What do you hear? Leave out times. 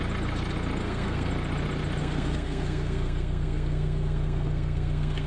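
Audi A4 1.8T's turbocharged four-cylinder engine started.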